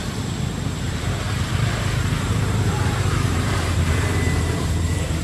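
Low rumble of a distant engine, like a passing motor vehicle, growing louder about halfway through and easing near the end.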